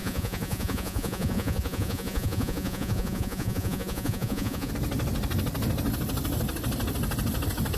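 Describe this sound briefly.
Steam cog-railway locomotive of the Brienz Rothorn Bahn working, heard from a carriage it pushes: a steady, continuous rumble of the engine's exhaust, rack gearing and wheels on the rails.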